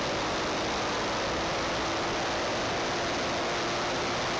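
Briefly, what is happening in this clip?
Jawa motorcycle engine running steadily while riding on the open road, its pitch drifting slowly up and down, under a loud, even rush of wind and road noise.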